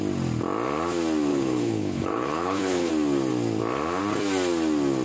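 Suzuki GSX-R150's single-cylinder engine revved through its stock muffler, hollowed out inside, with the pitch rising and falling about three times. It is a fierce roar, and the revs climb quickly.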